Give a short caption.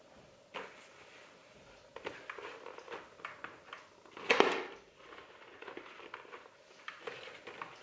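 Hands handling a Bell Broozer motorcycle helmet and pulling its padded liner and cheek pads away from the shell: rustling, scraping and a few light clicks of plastic.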